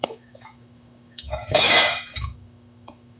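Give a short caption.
Hand tools clinking and clanking against the metal hydraulic fittings and hoses of a backhoe, in scattered knocks.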